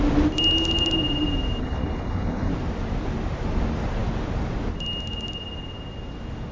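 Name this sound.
chime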